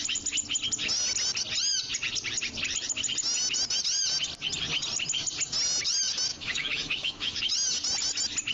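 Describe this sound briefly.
Bird-lure (pikat) recording of small songbirds: a loud, dense flock of overlapping high chirps and twitters in quick repeated phrases, without a break. It is played to draw small birds in to be caught.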